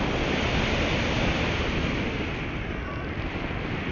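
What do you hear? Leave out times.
Air rushing over the RC plane's onboard camera microphone in flight, a steady roar of wind noise with no motor whine.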